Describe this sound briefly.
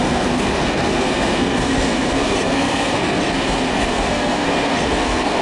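InterCity passenger train passing by.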